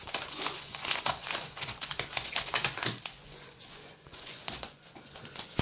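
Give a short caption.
An empty plastic catnip bag crinkling as a cat chews and paws at it.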